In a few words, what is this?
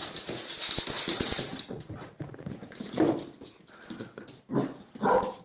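dog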